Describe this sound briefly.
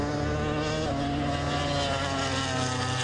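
Racing motorcycles running past on the circuit, several engines at once, their pitch climbing and falling again and again as they rev through the gears.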